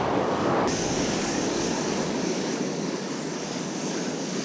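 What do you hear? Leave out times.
Surf breaking and washing on a beach, a steady hiss of waves with some wind on the microphone.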